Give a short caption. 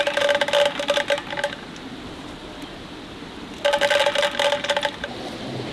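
Black peppercorns poured into a wooden barrel: two bursts of fast rattling clicks with a slight ringing.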